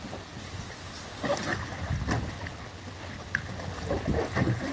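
Pool water splashing and sloshing around a kayak as a swimmer hauls himself up out of the water onto its deck, with a few sharp knocks against the hull.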